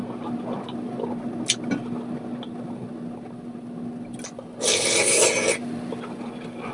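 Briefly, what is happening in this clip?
A person slurping ramen broth straight from the rim of a stainless steel pan.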